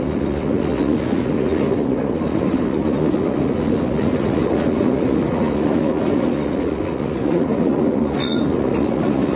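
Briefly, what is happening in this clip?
Running noise of a passenger train's wheels on the rails, heard from aboard, a loud steady rumble.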